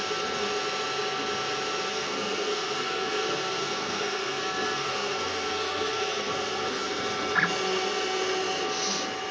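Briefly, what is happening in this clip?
Zortrax M200 3D printer running a print: a steady whir of its fans and motors with a few held tones.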